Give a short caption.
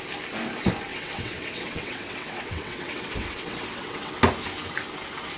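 Kitchenware clattering: more than a dozen irregular clinks and knocks of dishes or utensils over a steady hiss.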